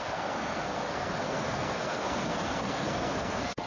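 Ocean surf washing up the sand, a steady rush of foaming water, broken off sharply near the end.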